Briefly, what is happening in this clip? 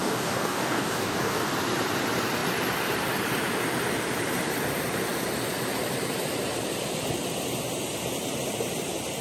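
Shallow rocky river rushing over small cascades.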